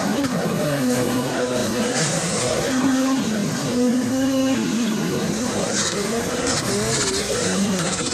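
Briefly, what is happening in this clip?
Snowmobile engine revving hard during a steep chute climb, its pitch rising and falling as the throttle is worked.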